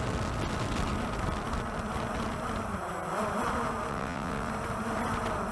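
Walkera TALI H500 hexacopter's rotors buzzing steadily, heard from the drone's own camera, over a low, uneven rumble of wind on the microphone.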